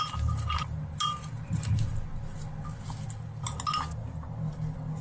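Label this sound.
paper bag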